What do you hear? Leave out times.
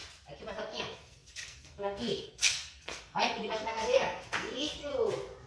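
Indistinct human voices, not clear enough to make out words, with scattered sharp clicks and knocks throughout.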